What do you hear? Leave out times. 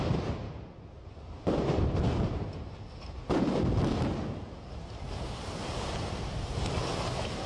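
Explosive demolition charges going off.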